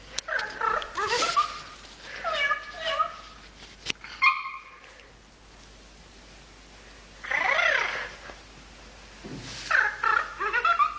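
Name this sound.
cat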